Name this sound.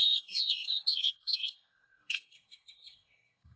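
magpie-robin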